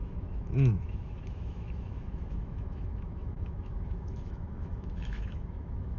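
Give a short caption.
Steady low rumble of a car interior.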